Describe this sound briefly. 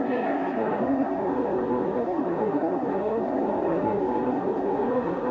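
A steady low hum with a rushing noise.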